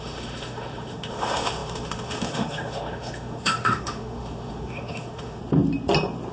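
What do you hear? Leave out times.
Drink bottles and their caps being handled for a mixed drink: a short hiss, a few light clicks.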